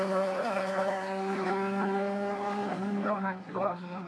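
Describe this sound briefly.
Race car engines running hard at full throttle.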